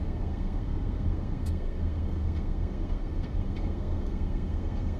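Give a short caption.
SANY 6x4 dump truck's diesel engine running at road speed, heard from inside the cab as a steady low drone over tyre and road noise, with a few faint clicks from the cab.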